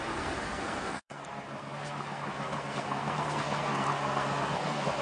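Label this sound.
engine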